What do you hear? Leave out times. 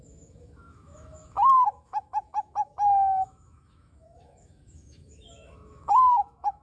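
Zebra dove (perkutut) singing.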